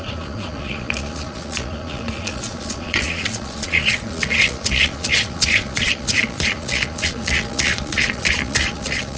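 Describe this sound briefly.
Metal parts of an Auto Chinon 35mm M42 lens being turned and seated by hand.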